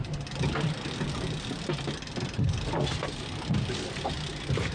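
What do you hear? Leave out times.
Boat engine idling steadily.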